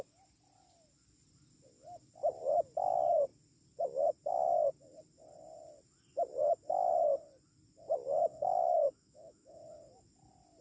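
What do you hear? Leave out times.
Spotted dove cooing.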